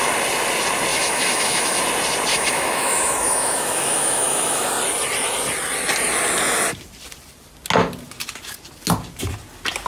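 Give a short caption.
Handheld butane torch flame hissing steadily while it heats a brass 9 mm shell to flow solder.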